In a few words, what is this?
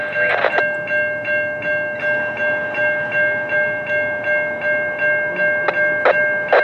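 crossing bell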